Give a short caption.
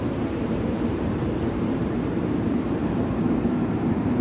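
Steady drone of a container ship under way at 13 knots, heard on deck: the engine's low hum over the rush of wind and churning wake water.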